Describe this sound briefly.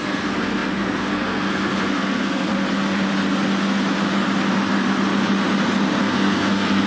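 Heavy diesel construction machinery, an excavator and a dump truck, running steadily while the excavator loads the truck.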